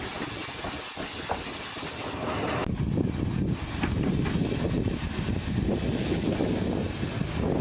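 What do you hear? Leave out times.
Hunslet Austerity 0-6-0 saddle-tank steam locomotive moving slowly past close by: a steady hiss of steam with scattered clanks from the wheels and running gear.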